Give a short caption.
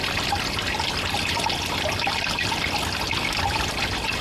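A valley stream's water flowing and trickling steadily.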